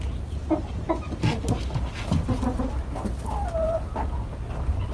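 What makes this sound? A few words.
birds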